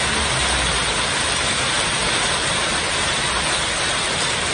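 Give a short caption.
Heavy rain falling steadily, drumming on corrugated metal roofs.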